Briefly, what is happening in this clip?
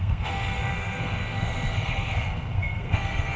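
Model train running along the layout track with a steady low rumble.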